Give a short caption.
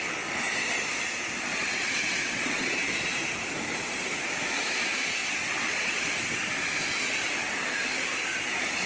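Container wagons of a freight train rolling past at speed: a steady rush of wheel and rail noise with a constant high hiss, no let-up as wagon after wagon goes by.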